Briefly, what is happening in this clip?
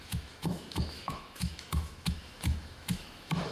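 Wooden pestle pounding garlic cloves in a mortar.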